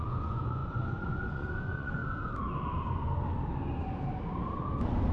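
Emergency vehicle siren wailing, its pitch slowly rising and falling, over a steady low rumble of street traffic; the siren cuts off suddenly about a second before the end.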